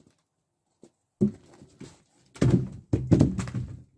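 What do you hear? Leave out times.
Logs dropped onto a log pile.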